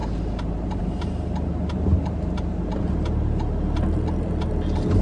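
Steady low rumble of engine and road noise inside a moving car's cabin. It grows louder near the end, with faint light clicks above it.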